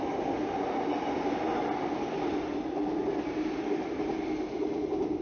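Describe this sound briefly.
A Seoul Subway Line 2 electric train passing on a railway bridge.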